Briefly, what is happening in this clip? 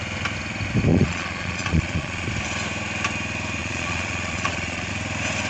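Small engine of a riding vegetable transplanter running steadily as it plants along the bed, with a few brief low thuds.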